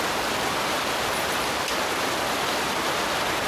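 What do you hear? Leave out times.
Fast, shallow river rushing steadily over rocks and riffles, a constant even rush of water.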